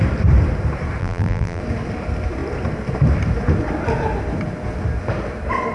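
Dancers' feet thudding and shuffling on a stage floor in an irregular pattern, with the loudest thud about half a second in.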